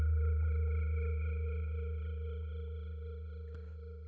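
A sustained, bell-like ringing tone made up of several pitches, slowly dying away.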